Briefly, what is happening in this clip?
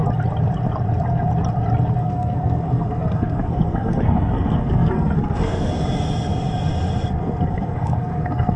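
Scuba diver breathing through a regulator underwater.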